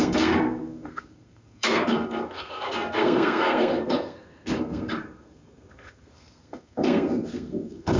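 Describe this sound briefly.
A red-handled hand scraper scraping and levering along the edge of a Ford Escort Mk1's metal front wing, in a dozen or so irregular strokes and knocks.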